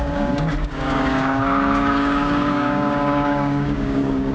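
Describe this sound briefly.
Toyota Tacoma's stock 2RZ four-cylinder engine, heard from inside the cab, revving hard and dropping back again and again as the truck drifts, with tyres skidding and squealing.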